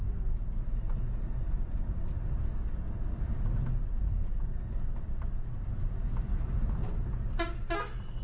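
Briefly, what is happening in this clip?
Steady low rumble of a moving bus's engine and tyres on the road. A rapidly warbling horn sounds three short times.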